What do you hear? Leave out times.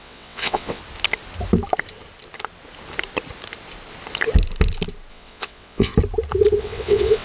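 Underwater sound through a camera's housing.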